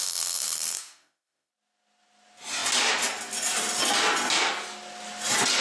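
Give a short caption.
MIG welding arc on 16-gauge stainless exhaust tubing, fed .030 ER70S-6 wire at 180 inches per minute from an ESAB Rebel 215ic.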